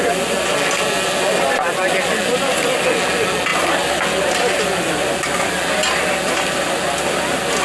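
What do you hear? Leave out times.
Several shovels scraping into and tossing dry, stony soil, with irregular sharp clicks and scrapes of the blades and a crowd talking behind.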